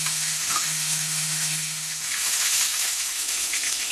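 A flour-coated whole fish frying in hot oil in a wok on low flame: the oil sizzles and crackles steadily while hot oil is spooned over the fish. A low steady hum stops about two and a half seconds in.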